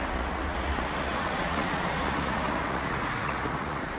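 City street traffic: the steady rush of a passing vehicle, with a deep rumble at the start that fades within about half a second.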